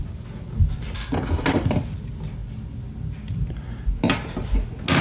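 Handling noise at a fly-tying vise: a few short clicks and knocks, a small cluster about one and a half seconds in, then two more near the end, the last the loudest.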